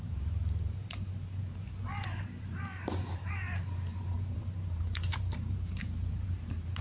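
Greek tortoise biting into a leaf held out by hand: sharp crisp clicks of its beak snapping and tearing the leaf, several times. A bird calls three times between about two and four seconds in.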